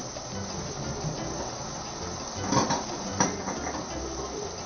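Mapo tofu sizzling steadily in a frying pan, with a few short knocks of a wooden spatula against the pan about three seconds in.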